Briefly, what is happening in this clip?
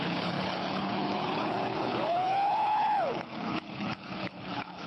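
Engines of several full-size cars and trucks racing around an oval track, revving up and down as they pass, loud throughout.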